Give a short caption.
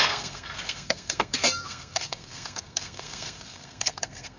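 Cutlery and dishes clinking at a table as someone eats.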